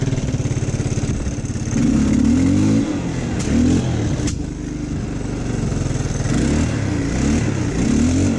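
Linhai 300 2x4 ATV's single-cylinder engine running under load, revving up and dropping back several times, with two sharp knocks about three and a half and four and a half seconds in.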